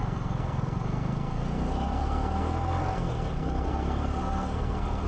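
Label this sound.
motorcycle engine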